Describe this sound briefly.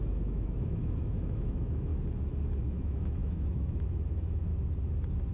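Airbus A319 airliner heard from inside the cabin.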